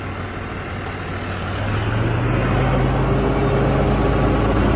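Vacuum truck's engine running steadily while the hydraulic dump cylinder that tilts the tank is being worked; the engine sound grows louder and heavier about two seconds in.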